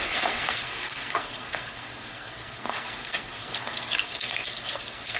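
A small dog biting and chewing a strip of ham skin held in fingers: faint, irregular wet clicks and smacks, coming thicker from about three seconds in.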